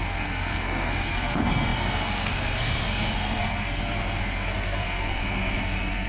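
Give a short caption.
Loaded cargo truck's engine running as it drives slowly up a ship's steel loading ramp, over a steady low mechanical hum, with a few short knocks scattered through.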